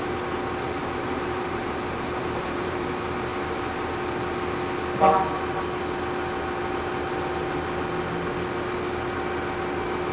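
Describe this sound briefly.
Bauer GB 50 hydraulic grab rig running steadily, its engine and hydraulic pumps giving a constant drone with a steady whine.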